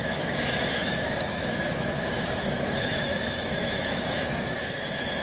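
High-pressure propane burner running steadily under a large boiling stock pot: a constant low roar with a faint steady high whine over it.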